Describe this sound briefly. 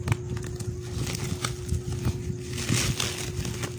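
Bubble wrap and plastic wrapping crinkling and rustling as hands pull at it to unwrap a package.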